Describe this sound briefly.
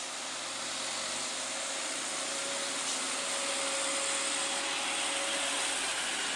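Light cargo truck passing close and pulling away up the hill, with mixed traffic.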